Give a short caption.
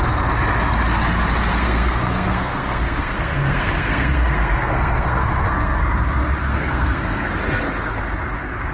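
Road traffic passing through a street junction: cars and a light flatbed truck drive by one after another, engine and tyre noise on asphalt rising and fading as each passes.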